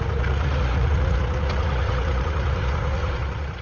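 Farm tractor's diesel engine running steadily as it pulls a disc plough through the field, fading out near the end.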